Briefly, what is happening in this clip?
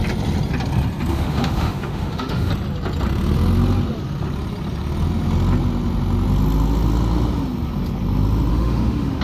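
JCB backhoe loader's diesel engine running under load, revving up and down repeatedly as the machine works.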